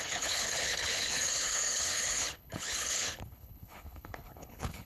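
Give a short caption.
Electric motor and gearbox of a WPL 1/10 Suzuki Carry R/C truck whining in bursts, the pitch rising and falling with the throttle, as the rear-drive truck spins its wheels in snow and struggles for grip.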